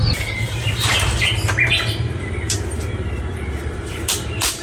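Dry sticks being handled and snapped by hand for a wood fire, giving rustling and a few sharp cracks, the two loudest close together near the end. Birds chirp in the background.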